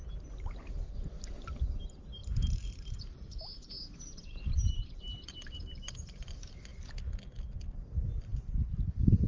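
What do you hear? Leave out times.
Songbirds chirping and calling in short repeated phrases, in several spells.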